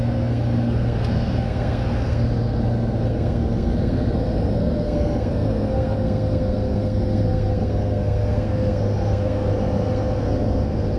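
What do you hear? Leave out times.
A floatplane's engine and propeller droning steadily, heard from inside the cabin.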